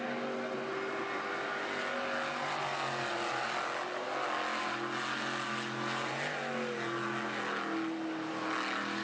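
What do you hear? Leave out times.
V8 jet sprint boat engine running hard, its pitch rising and falling again and again as the boat is driven through the course.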